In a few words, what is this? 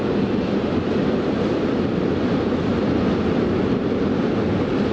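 freight train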